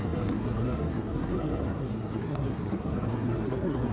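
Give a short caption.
Gusty cyclone wind buffeting the microphone, a steady low rumble, with rain falling over open floodwater.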